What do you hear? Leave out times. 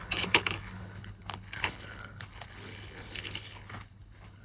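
Small plastic bags of craft colours being handled, crinkling, with scattered light clicks and rattles as the colours are put away into pots.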